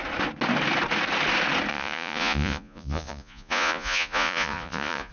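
Steel boom lift retract chain rattling and clinking as it is fed link by link down into plastic buckets, with a short lull about two and a half seconds in.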